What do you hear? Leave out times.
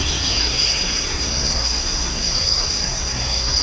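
Steady outdoor insect chorus: a high, shrill pulsing note over a continuous high drone.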